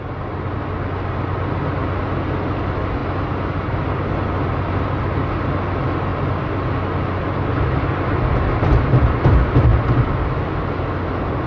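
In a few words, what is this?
traffic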